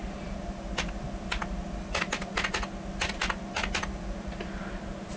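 Computer keyboard keys clicking in an uneven run of about a dozen separate strokes, from about a second in to about four seconds in, as a ten-digit phone number is typed.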